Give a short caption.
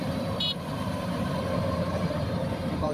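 Rice combine harvester running steadily under load while it cuts ripe rice, a continuous low engine rumble.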